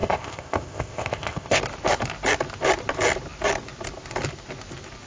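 Screwdriver backing out Phillips screws from the plastic gear selector trim: a run of quick, irregular scratchy clicks and scrapes that stops about four seconds in.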